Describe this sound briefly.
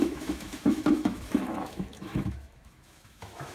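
Cardboard box and packaging being handled and rummaged through: a run of irregular knocks and rustles, a short lull.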